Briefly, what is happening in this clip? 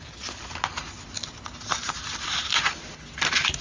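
Pencil tracing on paper around the openings of a foam card layer, with paper and foam board being handled.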